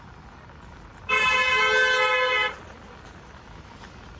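A car horn sounding once in a steady two-tone blast of about a second and a half, starting just over a second in.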